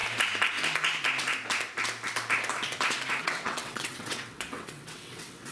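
A small audience applauding, the clapping thinning out and fading away near the end.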